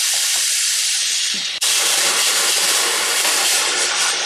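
Stovetop pressure cooker whistling: a loud, steady hiss of steam escaping through the weight valve, which jumps louder about two seconds in. The whistle is the sign that the cooker is at full pressure, and each one is counted to time the cooking.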